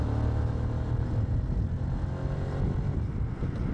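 Yamaha LC135 motorcycle's single-cylinder engine running at road speed; its steady note fades into a rougher sound about three seconds in.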